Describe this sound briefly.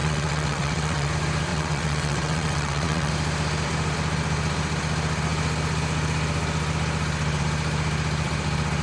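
Wood-Mizer LT15 portable sawmill's engine idling steadily while the saw head stands still between cuts.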